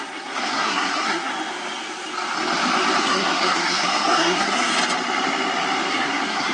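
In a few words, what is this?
dump truck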